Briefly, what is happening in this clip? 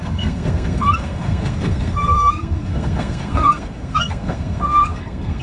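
A pedal boat being pedalled.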